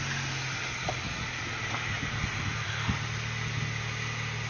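Suzuki Samurai 4x4's engine running steadily at low revs as it crawls over rocks, with a few faint knocks.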